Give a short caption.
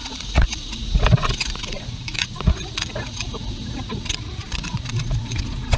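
Feathers being plucked by hand from a wet turkey in a basin: a light handling and rustling sound, broken by about five sharp knocks.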